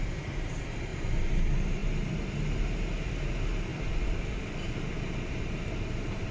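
Car running, heard from inside the cabin: a steady low rumble of engine and tyres.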